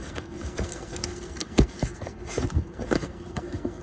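Gloved hands opening and handling a cardboard box: scraping and rustling of cardboard with scattered knocks, the loudest about two seconds in, as a magazine is lifted out.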